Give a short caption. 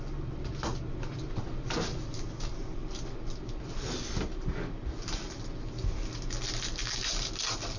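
Cardboard hobby box and foil card packs being handled: scattered rustles and clicks.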